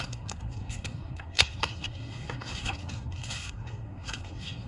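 Paper pages of a curriculum binder being handled and turned: light rustling with scattered clicks, and a couple of sharper snaps about one to one and a half seconds in.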